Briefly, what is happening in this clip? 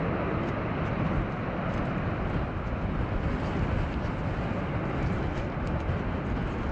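Steady rushing roar of the Lower Falls of the Yellowstone River and the whitewater below it.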